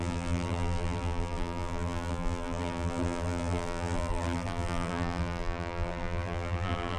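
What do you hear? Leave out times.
Diesel engine of a John Deere wheel loader running under load as it carries a combine head to a flatbed trailer.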